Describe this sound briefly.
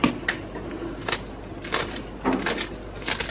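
Crisp lettuce leaves being torn and crushed by hand into a plastic bowl: irregular crunchy snaps and crackles.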